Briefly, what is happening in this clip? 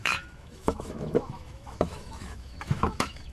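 Cleaver chopping crispy roast pork belly on a wooden chopping block.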